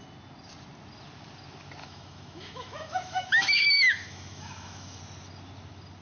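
A toddler squeals with delight: a quick run of short rising cries that climbs to a loud, high-pitched shriek about three seconds in, while the garden hose spray nozzle hisses.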